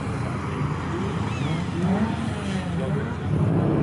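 Car engine and exhaust accelerating hard, the pitch climbing twice as it pulls away through the gears, loudest near the end.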